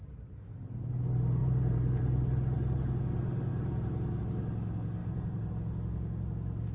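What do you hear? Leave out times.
Semi truck's diesel engine under load as the truck accelerates, heard from inside the cab, its pitch slowly rising.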